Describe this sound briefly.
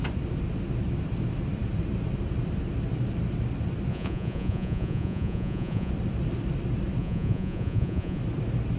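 Airbus A380 cabin noise: a steady, even low rumble of engines and airflow heard from a passenger seat in the cabin.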